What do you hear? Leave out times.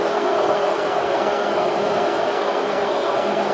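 Immersion blender running steadily, a constant whir with a steady hum, its blade churning soy milk as oil is slowly poured in, emulsifying it into a thickening vegan mayonnaise.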